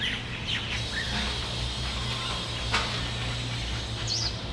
黃厝, Lieyu Township - Birds singing
Birds singing, Small village
Zoom H2n MS +XY